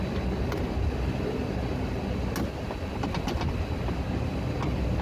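Plastic trim pieces clicking and knocking as they are handled and pressed into place by hand: a sharp click about two and a half seconds in, a quick run of smaller clicks after it, and another sharp click near the end, over a steady low background noise.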